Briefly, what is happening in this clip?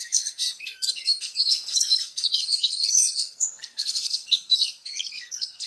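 Oriental magpie-robin (kacer) singing a rapid, varied run of chirps, trills and whistled glides with short breaks.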